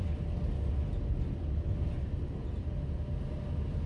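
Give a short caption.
Interior of a New Flyer D35LFR diesel city bus under way.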